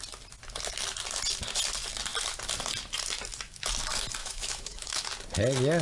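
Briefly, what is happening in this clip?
Foil wrapper of a Topps jumbo pack of baseball cards being torn open and crinkled by gloved hands.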